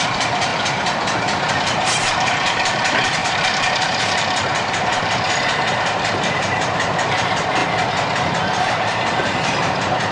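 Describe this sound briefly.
Class 08 shunter's English Electric six-cylinder diesel engine running steadily with a fast, even beat as it hauls a train of hopper wagons.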